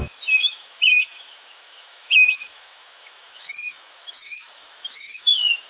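Small birds chirping: groups of short, high chirps and quick trills separated by brief quiet gaps.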